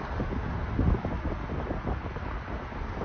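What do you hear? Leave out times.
Road noise inside a car moving at freeway speed: a steady low rumble with irregular buffeting thumps on the microphone.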